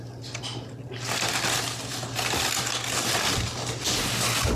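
Crinkling and rustling of handled plastic and paper craft materials in several short spells, with a few light ticks near the middle, over a low steady hum.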